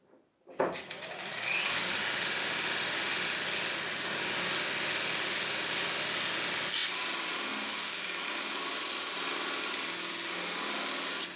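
Electric motor of a homemade 2-inch belt grinder starting about a second in and running the belt up to speed, then a steel bar being ground against the running belt in a steady, loud rasp. The noise eases briefly near the end.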